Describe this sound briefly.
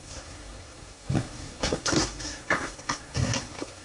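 Scattered light clicks and knocks.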